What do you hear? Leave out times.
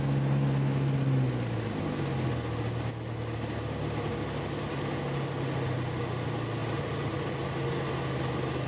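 Engine of a moving road vehicle heard from inside it.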